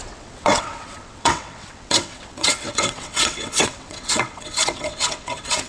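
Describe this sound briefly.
Axe chopping into a wooden pole.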